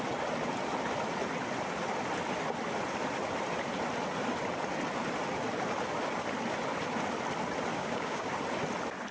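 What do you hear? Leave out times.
Shallow river running over stones.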